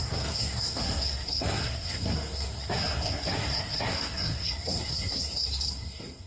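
Cricket chirping: an even run of short high chirps, about four or five a second, that stops about five and a half seconds in. Under it come repeated brushing, rustling sounds, like steps through grass.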